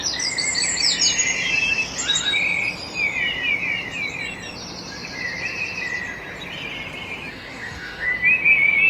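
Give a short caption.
Several songbirds singing at once, overlapping trills and chirps over a faint steady hiss, swelling and fading.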